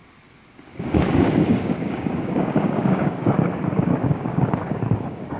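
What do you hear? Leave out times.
Rolling thunder.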